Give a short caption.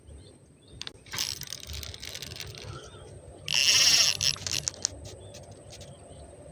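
Handling of a fishing rod and spinning reel close to the microphone.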